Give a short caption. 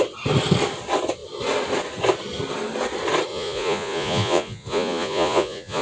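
Hairbrush strokes through hair.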